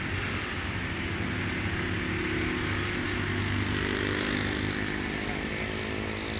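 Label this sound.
truck engine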